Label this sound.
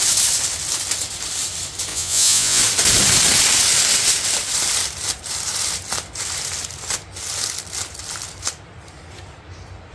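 aluminium foil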